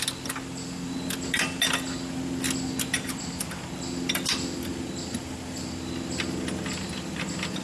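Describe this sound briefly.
Hand wrenches clicking and clinking against metal as engine mounting bolts are worked loose, in irregular sharp metallic ticks. A faint steady low hum runs underneath.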